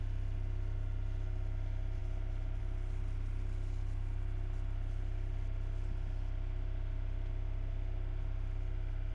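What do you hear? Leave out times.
An engine running steadily at a constant speed.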